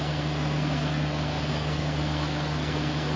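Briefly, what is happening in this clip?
A steady low mechanical hum with a constant drone runs throughout.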